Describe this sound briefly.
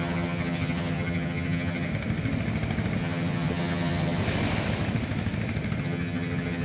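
Small waves washing up onto a sandy beach, rising and falling in gentle surges over a steady low rumble.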